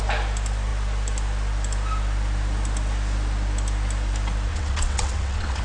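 A few scattered computer keyboard and mouse clicks over a steady low hum, as the panel size is copied and pasted between forms.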